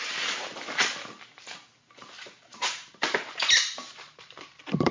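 Long latex twisting balloon being inflated and handled: a rush of air at first, then repeated squeaks and rubbing of the rubber, with a dull thump near the end.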